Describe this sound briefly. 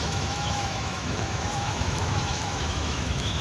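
Footsteps crunching through dry leaf litter.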